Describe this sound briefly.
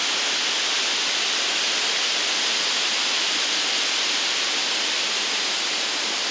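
Steady rush of river rapids, whitewater tumbling among boulders.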